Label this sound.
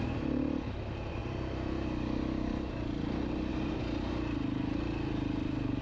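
dirt bike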